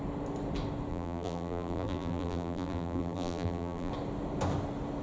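A few scattered clicks and taps from a computer mouse and keyboard being worked, with one louder knock about four and a half seconds in, over a steady low hum.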